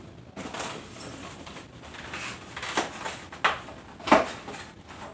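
Kitchen handling sounds: rustling, then three sharp knocks about two-thirds of a second apart, the last the loudest.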